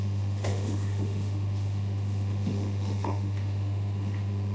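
A spatula folding thick brownie batter in a glass bowl, with a few faint scrapes and taps against the bowl, over a steady low hum.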